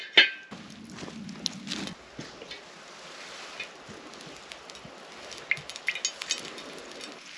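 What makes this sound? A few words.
metal strike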